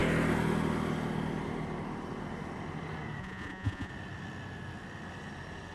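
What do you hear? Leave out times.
Motor vehicles passing close by one after another.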